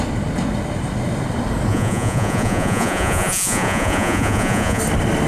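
Class 153 single-car diesel railcar passing close at low speed, its Cummins diesel engine running with a low rumble that grows louder as it draws alongside. A short sharp hiss about two-thirds of the way through, and a few faint clicks.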